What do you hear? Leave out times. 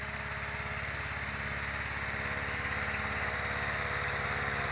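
Petrol-engine inflator fan running steadily, blowing cold air into a hot-air balloon envelope laid on the ground during cold inflation.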